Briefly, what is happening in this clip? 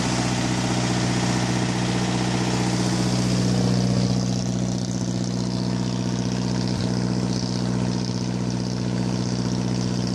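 Onan 12.5JC generator set running steadily on propane, a constant engine hum that holds one pitch throughout.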